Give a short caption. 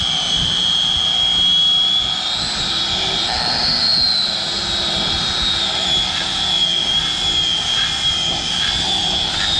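Angle grinder fitted with a tire-shaving disc cutting rubber from a tractor tire's lugs.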